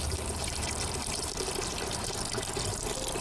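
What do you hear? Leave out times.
Hot water poured from an electric kettle into a large cooking pot of meat and herbs: a steady, splashing stream.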